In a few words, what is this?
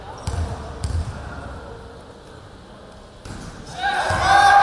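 basketball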